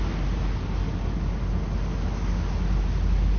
富岡里, Taitung City - in the beach
Sound of the waves, The distant sound of the yacht, Fighter flight through
Zoom H2n MS +XY
6 September 2014, 09:07